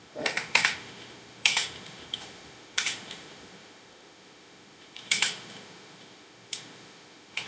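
Key presses on a Logitech G13 gaming keypad: about seven separate clicks, spaced irregularly a second or two apart, some in quick pairs.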